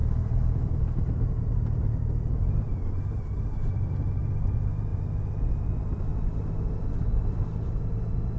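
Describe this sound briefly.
2014 Honda Valkyrie's flat-six engine running steadily as the motorcycle cruises at moderate speed.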